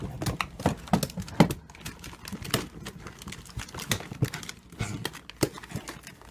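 A plastic bag liner and paper rolls crinkling and crackling in short, irregular bursts as dogs shift about inside a bin.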